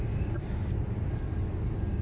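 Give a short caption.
Steady low diesel drone of ship engines running at the pier.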